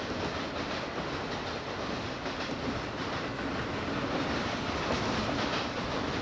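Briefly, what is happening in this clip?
Autorack freight cars rolling past: a steady rumble of steel wheels on rail, with scattered clacks as the wheels pass over the track.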